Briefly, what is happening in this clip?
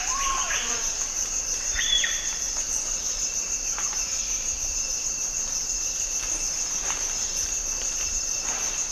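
Tropical rainforest ambience dominated by a steady, high-pitched cicada drone.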